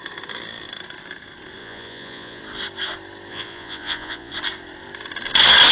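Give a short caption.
1984 Suzuki TS185's single-cylinder two-stroke engine running, its revs rising and falling, broken by several sharp loud knocks.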